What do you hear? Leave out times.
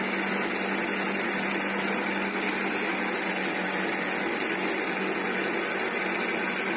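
Electric meat grinder running steadily, its motor humming with a low, even tone as it grinds and extrudes the kubba mixture through the grinding plate.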